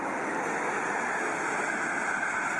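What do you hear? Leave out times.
Jet noise from the four Rolls-Royce Trent 500 turbofans of an Airbus A340-600 landing.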